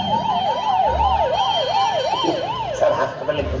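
A person imitating an ambulance siren with the voice, a 'dee-dee-dee' wail warbling up and down about three times a second. It breaks off about three seconds in.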